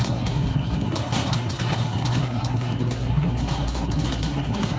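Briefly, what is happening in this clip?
Shopping cart rolling across a store floor, a steady rumble with frequent small rattles and clicks, over a steady low hum.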